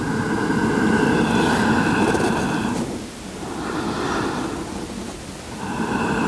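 Slow, deep breaths held in the yoga pose, three long breaths in a row, each two to three seconds long, with short pauses between them.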